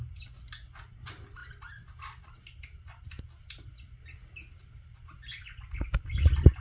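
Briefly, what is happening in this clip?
Budgie chirps and short clicks as a budgerigar pecks at leafy greens.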